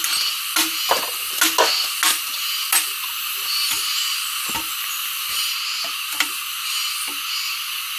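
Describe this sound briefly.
Machete chopping at a bamboo pole.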